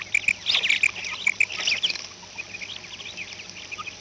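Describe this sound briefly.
Female quail (batair) calls, the 'kirk' call.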